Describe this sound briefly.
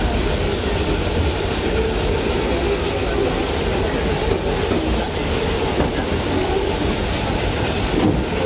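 Narrow-gauge train climbing a steep grade behind a two-truck Shay geared steam locomotive working at full throttle: a steady, loud rumble of the engine and the cars rolling on the rails.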